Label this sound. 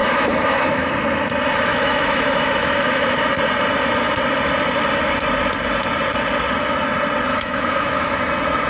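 blowtorch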